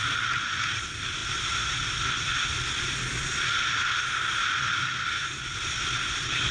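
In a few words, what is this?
wind noise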